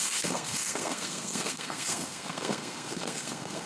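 Footsteps of a person walking on snow, a series of short irregular crunches, with a loud rustle right at the start.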